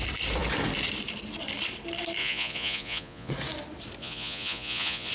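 Shredded paper and a cardboard paper towel tube crinkling and rustling in the hands in irregular small crackles, as bird treats are pushed into holes in the tube.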